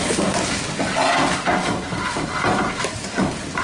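Diced chicken sizzling in a frying pan as metal tongs stir and toss it, clacking and scraping against the pan several times.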